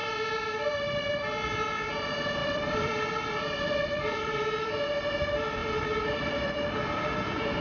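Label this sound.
ambulance siren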